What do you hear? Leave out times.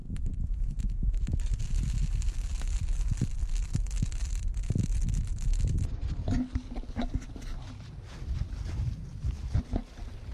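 Wood campfire burning, with scattered crackles and pops over a steady low rumble.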